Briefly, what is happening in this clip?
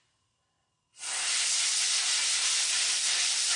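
Compressed-air blow gun hissing as it blows dirt out of a lawn mower's foam air-filter pre-filter.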